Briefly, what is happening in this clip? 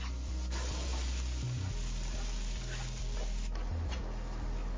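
Wooden spatula stirring and scraping grated coconut around a nonstick wok, over a steady sizzling hiss as the coconut heats.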